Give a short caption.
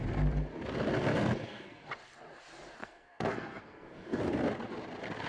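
Skateboard urethane wheels rolling on the concrete walls of an empty pool, a rumble that swells and fades with each carve and grind.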